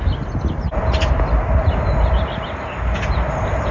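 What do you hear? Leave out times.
Birds chirping over a low rumble.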